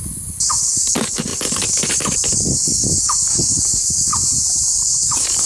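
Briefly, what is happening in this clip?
A dense, steady high-pitched insect chorus.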